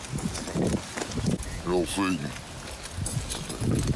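Indistinct voices of people talking, with scattered knocks and rustles.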